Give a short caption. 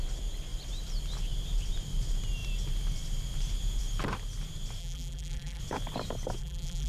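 Footsteps crackling through dry leaves and twigs on a forest floor.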